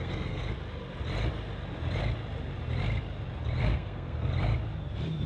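Super Farm pulling tractor's turbocharged diesel engine running loud and continuous, with a faint steady high whine over it. Louder swells come roughly once a second.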